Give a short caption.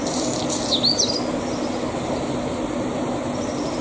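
A songbird singing short, high phrases of quick falling notes, about five in all, in two groups with a long gap between them, over a steady low background hum.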